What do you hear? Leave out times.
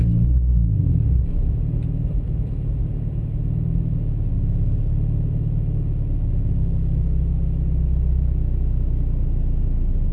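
Vehicle engine under a camera mounted on the vehicle.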